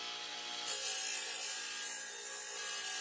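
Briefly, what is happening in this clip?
Bauer 6-inch bench grinder wheel grinding the teeth of a steel sawmill band blade to sharpen them.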